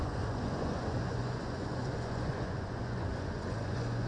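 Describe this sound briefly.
Choppy waves splashing and churning with wind on the microphone, over the low steady drone of a cabin cruiser's engine.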